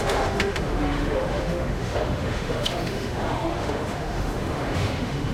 Goss - Grove, Boulder, CO, USA - McGucks